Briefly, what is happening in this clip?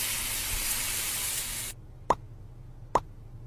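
Sushi-making ASMR sounds.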